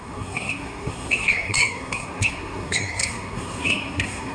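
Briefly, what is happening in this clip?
Dry-erase marker squeaking on a whiteboard while writing.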